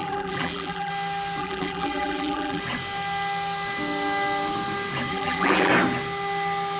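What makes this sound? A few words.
CNC router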